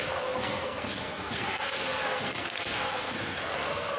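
Ice hockey game sound: steady crowd noise in an arena, with many short clicks and knocks of sticks, puck and skates on the ice.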